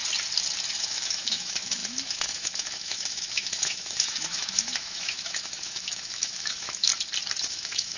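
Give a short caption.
Battered squash blossoms frying in hot oil in a pan.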